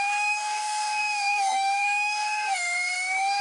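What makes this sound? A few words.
thickness planer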